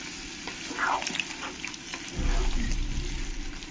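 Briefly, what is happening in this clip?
Spatula stirring green jackfruit and masala with a little added water in a frying pan, with a faint sizzle and light scraping clicks.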